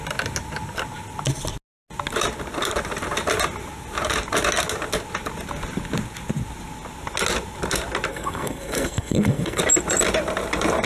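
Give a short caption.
Plastic wheels of a toy regional train clicking and rattling irregularly as it is pushed by hand along plastic Lego-style track.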